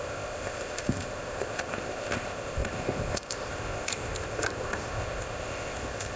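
Small screwdriver clicking and scraping in the bottom-plate screws of a Panasonic Toughbook CF-30 as they are undone: irregular sharp ticks, several a second at times, over a steady faint hum.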